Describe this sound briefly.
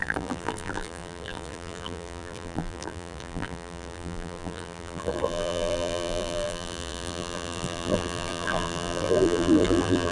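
Underwater sound picked up by a camera in a waterproof housing: scattered sharp clicks and crackles.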